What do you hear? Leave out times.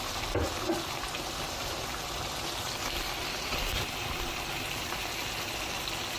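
Pork belly pieces sizzling faintly in a wok, with a few soft clicks scattered through.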